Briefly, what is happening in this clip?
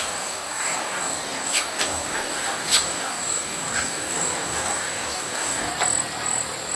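Insects calling in a steady, high-pitched pulsing trill, with a few sharp clicks and faint chirps.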